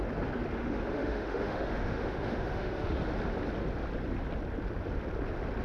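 Steady rush and splash of water along the hull of a sailing yacht under way, with wind noise over it.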